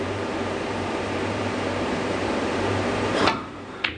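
Hushed snooker arena with a steady low hum, then a single sharp click about three and a half seconds in: the cue tip striking the cue ball.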